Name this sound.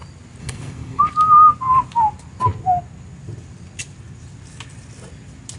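whistling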